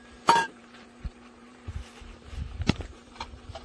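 Stainless steel bowls and tableware set down on a wooden table: a few sharp clinks and knocks, the loudest about half a second in and another near three seconds.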